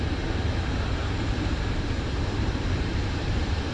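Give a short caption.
Steady, loud cabin drone of a C-130J Super Hercules in flight, its four turboprop engines and propellers heard from inside the cargo hold.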